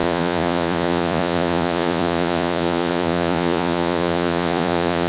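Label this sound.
rushing noise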